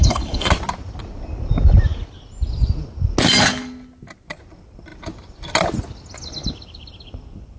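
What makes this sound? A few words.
rifle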